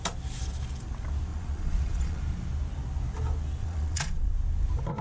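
Hands handling papers and small parts on a workbench: two brief, sharp rustle-clicks, about a quarter second in and about four seconds in, over a steady low background rumble.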